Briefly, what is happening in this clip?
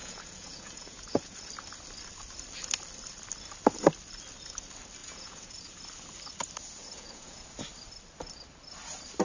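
Clay pots, dishes and bread being set down and moved on wooden boards and a table.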